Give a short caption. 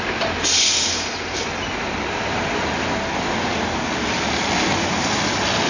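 Diesel transit buses running at a stop: steady engine drone that shifts in pitch as the buses idle and pull away.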